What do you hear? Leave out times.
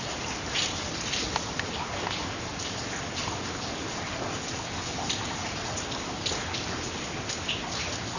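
Slow, steady drizzle falling on the water of a backyard swimming pool: an even hiss of rain with many small drop ticks.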